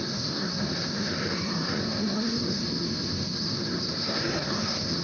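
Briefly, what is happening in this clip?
Steady, unbroken high-pitched drone of insects singing in chorus, over a low steady hum.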